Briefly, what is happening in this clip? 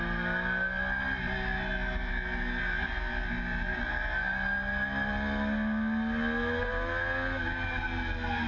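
Triumph Daytona motorcycle engine at racing speed on track, heard from on board. Its pitch climbs and falls with the throttle and gear changes.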